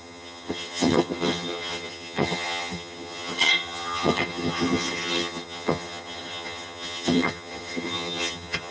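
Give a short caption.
Metal spoon scraping and knocking on a wooden board as minced meat is spread over thin dough.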